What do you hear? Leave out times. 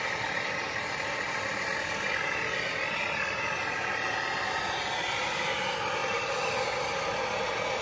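Steady mechanical running noise, like a motor or machine running continuously.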